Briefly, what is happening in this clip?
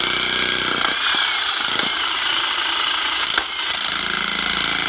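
Corded Makita 27 lb electric jackhammer with a spade bit hammering into soft soil full of small rocks.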